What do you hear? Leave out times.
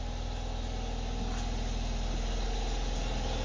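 Two gas-engine combined heat and power units running steadily.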